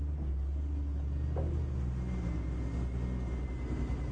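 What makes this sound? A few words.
jeep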